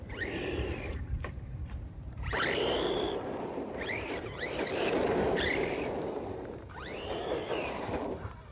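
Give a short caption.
Redcat Kaiju RC monster truck's brushless motor whining as it is revved up and down again and again, in short rising-and-falling bursts, with rumbling tyre and chassis noise as it drifts over wet ground.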